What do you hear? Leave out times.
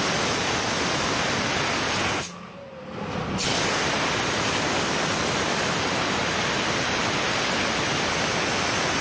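Steam cleaner nozzle blasting a steady, loud hiss of steam onto a motorcycle windscreen to loosen its protective plastic film.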